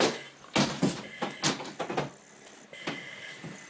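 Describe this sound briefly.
Irregular knocks and bumps of a firefighter's gear and equipment as they move through a room during a vent-enter-search entry, about a dozen sharp hits.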